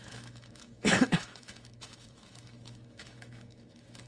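A single short cough about a second in, over faint rustling of printed cross-stitch fabric being handled.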